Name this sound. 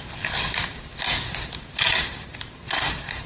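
slime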